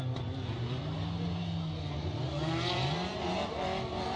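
Engines of several old race cars running hard on a dirt track, one rising in pitch as it accelerates about two and a half seconds in.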